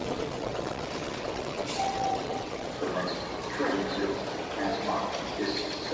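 Ambience of an underground subway platform: a steady hiss and hum, with a short high tone about two seconds in and distant voices from about three seconds on.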